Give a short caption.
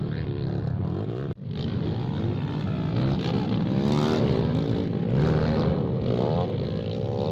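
Motocross dirt bike engines revving, their pitch rising and falling again and again as the bikes accelerate and ride past.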